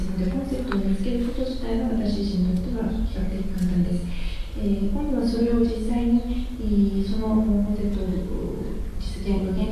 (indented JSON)
{
  "title": "yokohama, kaat theatre, public interview",
  "date": "2011-07-01 12:21:00",
  "description": "Inside the big studio of the KAAT Theatre (Kanagawa Arts Theater). A female japanese translator translating the answers of french choreographer and dancer Fabien Prioville after a show of his solo performance Jailbreak Mind.\ninternational city scapes - topographic field recordings and social ambiences",
  "latitude": "35.45",
  "longitude": "139.65",
  "altitude": "19",
  "timezone": "Asia/Tokyo"
}